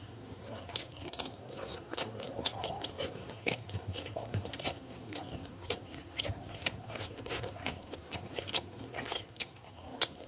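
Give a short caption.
Close-miked chewing and biting of boiled quail eggs and curried whole chicken, a steady run of irregular wet clicks and crunches, with fingers squeezing and tearing the chicken in its gravy.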